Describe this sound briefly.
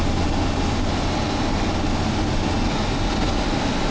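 Audi S5 sedan driving along a road: a steady low engine hum over tyre and road noise.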